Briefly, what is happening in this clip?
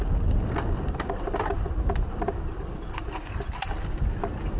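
Mountain bike riding a dirt singletrack: steady wind rumble on the microphone and tyre noise on the dirt, with scattered sharp clicks and rattles from the bike.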